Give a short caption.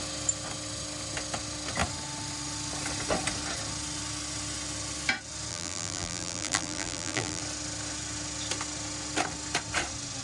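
Diesel engine of a New Way rear-loader garbage truck running steadily at raised revs, with scattered knocks and bangs of trash carts against the hopper.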